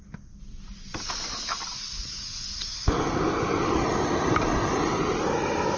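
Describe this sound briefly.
Backpacking gas canister stove.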